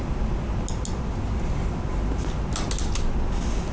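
A few computer keyboard keystrokes while a field name is typed: two about a second in, a quick run of several near the three-second mark, and two more near the end, over a faint low hum.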